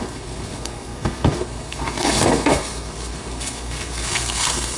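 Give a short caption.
Plastic cling film rustling and crinkling as it is handled and pressed down over meat in a tray, with a few short sharp knocks.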